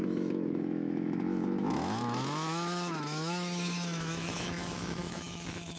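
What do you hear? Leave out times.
Small two-stroke gas engine of a 1/5-scale Baja RC truck running loud and steady at high revs.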